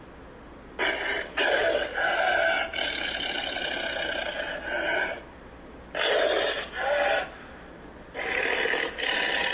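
Recorded tiger growling: a run of rough, angry growls, each a second or more long, with short pauses between them.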